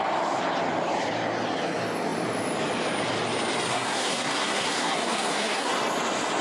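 Twin kerosene turbine engines of a large-scale RC F/A-18 Hornet model jet running, a steady rushing jet noise with a thin high whine that slides down in pitch and then rises again near the end.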